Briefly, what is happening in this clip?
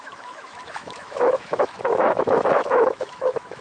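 Water gurgling and splashing against the hull of a small sailboat under way, in irregular loud bursts over a steady hiss.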